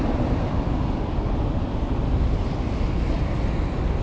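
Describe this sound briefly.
Street traffic noise.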